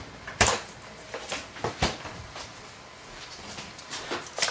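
A few light knocks and clatters of things being handled in a kitchen, spaced irregularly; the sharpest come about half a second in and about two seconds in.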